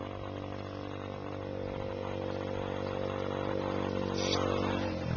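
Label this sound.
ATV engine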